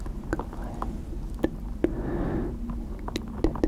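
Close-miked mouth sounds: a string of sharp wet clicks and lip smacks, several coming close together near the end, with a short soft breathy sound a little past halfway.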